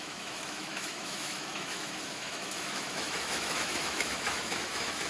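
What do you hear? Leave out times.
Steady rush of running water, with a few light knocks.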